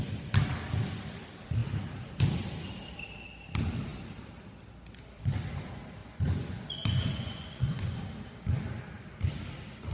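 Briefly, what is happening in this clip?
Basketballs bouncing on a hardwood gym floor.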